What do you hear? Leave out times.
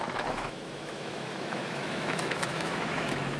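A 2019 Suzuki Jimny's 1.5-litre four-cylinder petrol engine running as the vehicle drives over a rutted dirt track, with its tyres crunching over soil, twigs and stones.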